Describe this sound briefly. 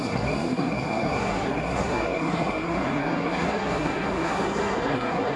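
Metro train running in the station.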